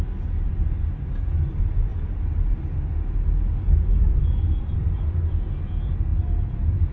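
Steady low rumble of a moving road vehicle: engine, tyre and wind noise while driving.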